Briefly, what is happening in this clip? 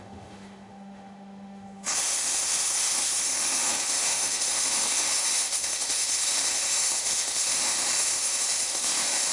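MIG welder sizzling as it runs beads joining steel tube legs to a steel plate.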